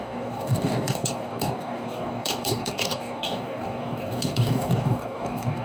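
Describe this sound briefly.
Kitchen knife slicing raw beef on a plate, the blade clicking and tapping against the plate in short, irregular strikes.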